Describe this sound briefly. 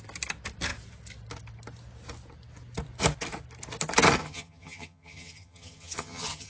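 A bunch of keys jangling and clinking against a brass lever handle and deadbolt while someone works at unlocking a front door, with many irregular sharp clicks and knocks.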